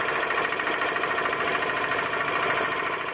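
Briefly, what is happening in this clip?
Homemade scroll saw driven by an electric lawn mower motor, running steadily with a fast even chatter as its blade cuts a thick ash board. The saw is a bit too loud, which the builder puts down to the bearing on the drive disc being noisy as it moves in the yoke.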